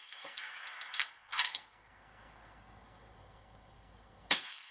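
Two shots from a suppressed Tikka T3x CTR bolt-action rifle in .260 Remington, about four and a half seconds apart. After the first shot a run of sharp metallic clicks and clacks is the bolt being worked to eject the spent case and chamber the next round. The bolt starts clicking again just after the second shot.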